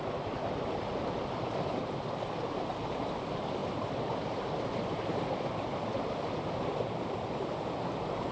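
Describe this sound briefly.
Steady, loud rush of fast-flowing water churning through a small ditch.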